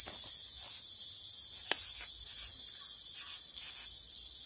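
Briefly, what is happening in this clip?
Steady high-pitched insect chorus, unbroken throughout.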